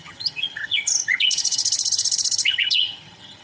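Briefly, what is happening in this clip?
Sikatan londo (a small flycatcher) singing in three phrases. The first is chirps and a high buzzy trill.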